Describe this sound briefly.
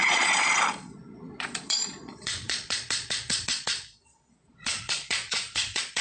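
Metal parts of a scooter's CVT clutch assembly being worked by hand.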